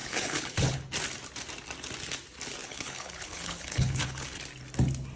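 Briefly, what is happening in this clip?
Crinkling and rustling of a plastic bag around a whole chicken as it is handled and slit open with a knife, with a few sharp thumps.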